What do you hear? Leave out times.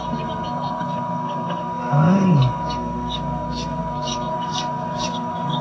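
Newly hatched chicken chicks peeping.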